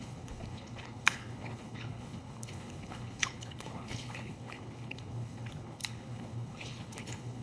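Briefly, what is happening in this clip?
Close-miked eating sounds of people chewing and biting into sauced chicken wings: scattered sharp mouth clicks over a faint low hum.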